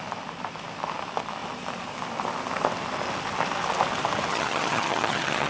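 Tyres of a Ford pickup and its canoe trailer crunching slowly over gravel: a steady crackling that grows gradually louder.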